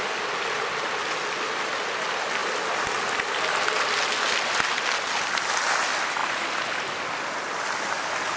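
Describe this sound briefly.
Water jets of a large public fountain spraying and splashing steadily into its basin.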